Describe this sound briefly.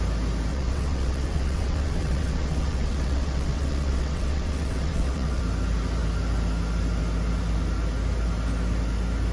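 Tracked excavator's diesel engine running steadily.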